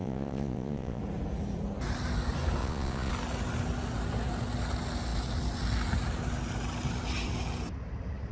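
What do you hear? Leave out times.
Fire-scene sound over several cuts: engines running steadily under a rushing hiss from a fire hose spraying water.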